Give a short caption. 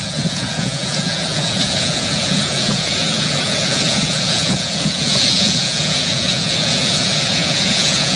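Severe thunderstorm wind blowing hard and steadily, with blowing rain, a continuous rushing noise over a low rumble, of the kind left by a tornado or straight-line winds.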